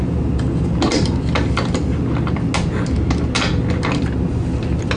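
Hornby OO gauge APT car rolling along model railway track: a low steady running hum with irregularly spaced light clicks and ticks.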